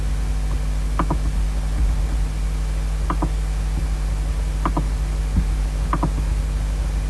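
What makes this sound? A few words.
electrical hum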